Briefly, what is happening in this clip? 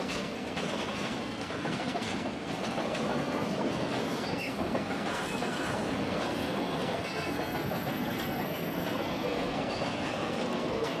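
Nathan AirChime M5 air horn on an EMD SD40M-2 diesel locomotive sounding a grade-crossing warning: a short blast.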